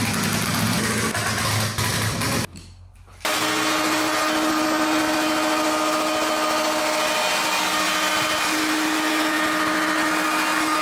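Electric power tools running: a low-pitched motor for about three seconds, then, after a short drop, a steadier tool running on with a constant hum.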